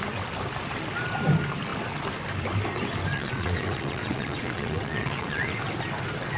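Steady rush of running water with a few short, high bird chirps scattered over it.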